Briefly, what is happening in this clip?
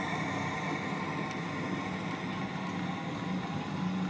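Model diesel locomotive's sound decoder playing a CC 72000 diesel engine running sound through its small on-board speaker while the model train moves along the track.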